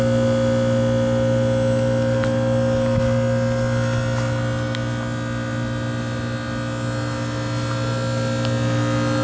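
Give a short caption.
1996 American Standard heat pump outdoor unit running in its defrost cycle.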